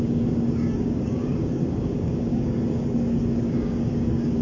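Steady cabin noise of a jet airliner in flight: the even rush of engines and airflow heard from inside the cabin, with a steady low hum running through it.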